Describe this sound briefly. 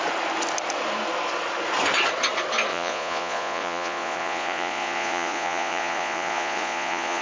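Toyota Tacoma engine running steadily at low speed while crawling a rocky 4x4 trail.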